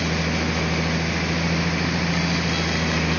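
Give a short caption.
A large vertical band sawmill (Hai Tai Iron Works) runs with a steady, loud motor hum while its blade saws lengthwise through a thick tamarind log fed on the carriage.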